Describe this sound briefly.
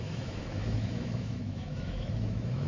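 Kenworth truck's diesel engine running while driving, heard from inside the cab.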